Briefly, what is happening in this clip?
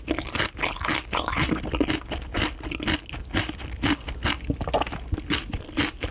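Close-up crunching and chewing of freshly made green onion kimchi, with many irregular crisp bites and a few brief pauses.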